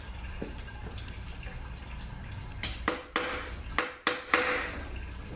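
Transmission fluid dripping onto the bench. About two and a half seconds in comes a quick series of metallic clicks and clanks with a short ring, as the transmission's metal oil pan is handled.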